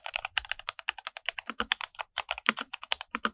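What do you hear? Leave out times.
Continuous fast typing on a CIY Tester 68 65% mechanical keyboard fitted with stock, unlubricated Jwick Ultimate Black switches and DSA keycaps, with added PE foam in the case and on the PCB. Dense key strokes run throughout.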